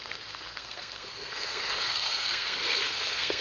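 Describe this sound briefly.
Pig's tongue and pineapple chunks sizzling as they fry in a steel wok.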